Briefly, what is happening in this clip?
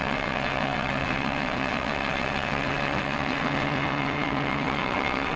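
Dump truck's 8.2-litre V8 diesel engine running steadily.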